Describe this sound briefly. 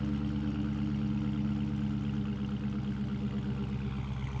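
A 2016 Dodge Charger SRT Hellcat's supercharged 6.2-litre Hemi V8 idling steadily, heard at the dual rear exhaust tips.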